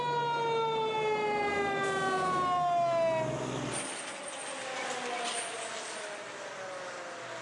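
Fire engine siren winding down in one long, slowly falling wail, loud at first and fading after about four seconds. The truck's engine rumbles underneath as it passes close by.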